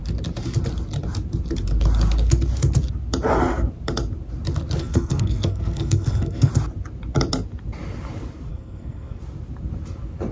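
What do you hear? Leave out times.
Typing on a slim low-profile computer keyboard.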